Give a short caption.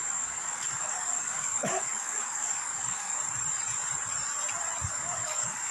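Insects, crickets or similar, keeping up a steady high-pitched drone.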